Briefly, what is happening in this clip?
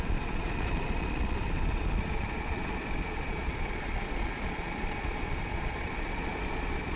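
Traxxas X-Maxx RC monster truck's electric motor and drivetrain whining as it drives, over a rumble of gravel under the tyres.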